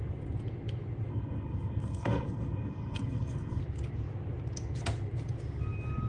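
Handling noise from hands working thread around a wooden paintbrush-handle slingshot frame on a tabletop: one sharp, loud click about one and a half seconds in and a smaller one about four and a half seconds in, with a few faint ticks over a low steady hum.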